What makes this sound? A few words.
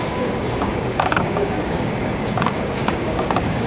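test tone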